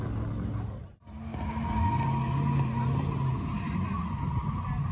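A drift car sliding through a corner, its engine held at high revs while the tyres squeal steadily. Just before, a car engine is heard, then the sound cuts out for a moment about a second in.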